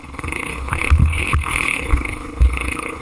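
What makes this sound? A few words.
dirt bike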